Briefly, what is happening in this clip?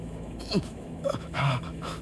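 A man groaning and gasping in pain: a string of short strained groans, each falling in pitch, the sounds of an injured man dragging himself along. A low steady hum sits under them.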